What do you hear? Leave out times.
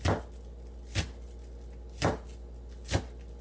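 Chef's knife chopping green onion on a plastic cutting board.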